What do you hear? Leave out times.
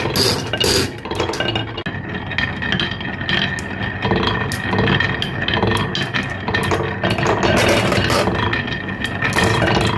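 Glass marbles rolling down carved wooden zigzag tracks, rattling over the curves and clinking against the wood and against each other in a dense, irregular patter.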